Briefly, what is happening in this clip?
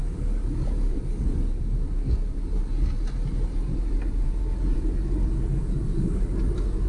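Cabin noise of a Renault Kwid's 0.8-litre three-cylinder petrol engine and its tyres on a wet road, heard from inside the car: a steady low rumble while driving at low speed.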